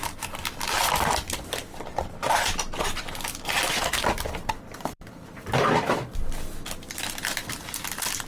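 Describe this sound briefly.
Plastic shrink wrap crinkling and tearing as it is stripped off trading-card boxes, in repeated bursts with small clicks of cardboard being handled.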